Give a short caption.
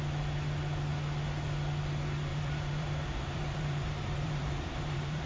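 Outboard motor on a Regal cruiser running steadily at speed, a constant low drone heard from the helm, with a steady rush of wind and water noise.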